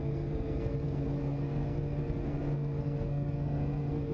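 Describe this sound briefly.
Ski-Doo snowmobile engine running as the sled travels.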